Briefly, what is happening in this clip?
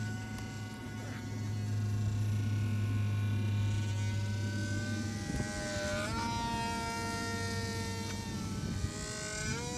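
The WLtoys F959S Sky King's small electric motor and rear-mounted propeller whine as the plane flies overhead. The pitch steps up and down several times with the throttle.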